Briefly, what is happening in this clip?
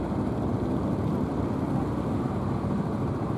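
Wooden fishing boat engines running steadily, mixed with the wash of waves against the hulls: a continuous rumble with no breaks.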